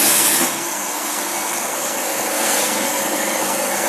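High-pressure washer's 7.5 HP three-phase electric motor and three-piston ceramic plunger pump running; a loud spray hiss cuts off suddenly about half a second in, and the motor and pump run on steadily and more quietly without spraying.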